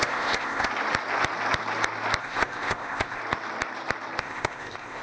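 Large hall audience applauding, clapping together in a steady rhythm of about three claps a second, easing slightly toward the end.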